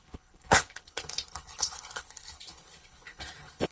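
Hands tearing the head off a largemouth bass. There is one sharp snap about three-quarters of a second in, then scattered small clicks and wet rustles as the fish is handled.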